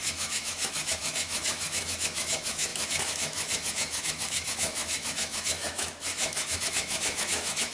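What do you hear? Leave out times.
Bow drill with a shoelace bowstring: a pine spindle sawn back and forth in a pine fireboard, rubbing and rasping in quick strokes as friction builds heat in the smoking notch.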